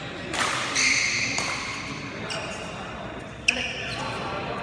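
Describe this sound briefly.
Badminton rally on an indoor court: racket strikes on the shuttlecock.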